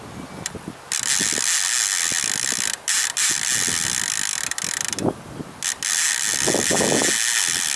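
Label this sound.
fishing reel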